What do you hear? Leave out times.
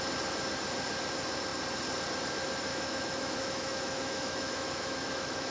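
Train noise, loud and steady.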